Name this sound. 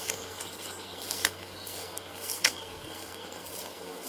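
footsteps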